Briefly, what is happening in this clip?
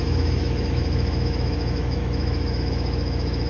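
A steady high-pitched insect trill, broken by a few short gaps, over a low steady hum.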